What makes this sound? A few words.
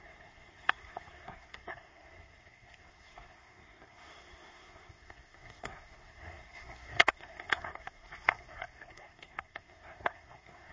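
kayak paddle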